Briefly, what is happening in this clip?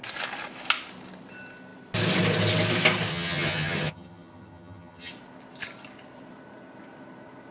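Kitchen prep handling: several spells of rustling and clattering from plastic food packaging and a plastic container.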